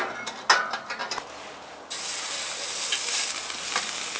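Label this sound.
grill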